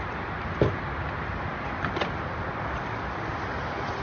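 The power liftgate of a 2017 Toyota Sequoia unlatching with a sharp clunk about a second in, then rising open with a lighter click about a second later, over steady background noise.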